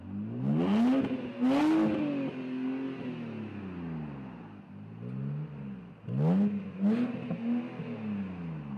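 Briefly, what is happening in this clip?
2008 BMW E90's N52 inline-six free-revved through its custom quad-tip exhaust with X-pipe, mid pipes and a Magnaflow muffler. It gives a run of quick throttle blips, each rising and falling in pitch.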